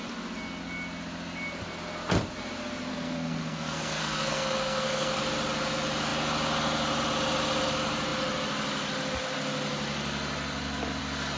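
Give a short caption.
Mazda Tribute 3.0-litre V6 idling steadily just after start-up, freshly refilled with coolant after a water pump replacement.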